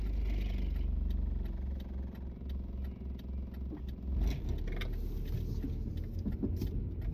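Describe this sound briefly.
Car driving, heard from inside the cabin: a steady low engine and road rumble with small clicks and rattles throughout.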